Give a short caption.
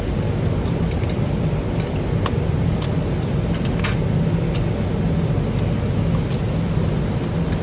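Steady low machine rumble in the background, with scattered light metallic clicks and taps as parts and tools are handled on the engine.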